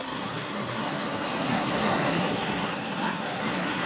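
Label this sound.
truck engine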